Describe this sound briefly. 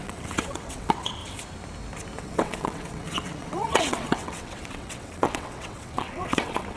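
Tennis rally on a hard court: racket strings striking the ball, the ball bouncing on the court, and players' shoes moving.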